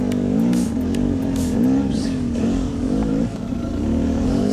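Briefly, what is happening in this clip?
Enduro motorcycle engine heard from on board.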